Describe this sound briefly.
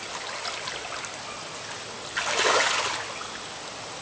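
Water splashing and sloshing in short bursts as live fish thrash in a bucket of water and are handled in shallow muddy water, with a trickling background.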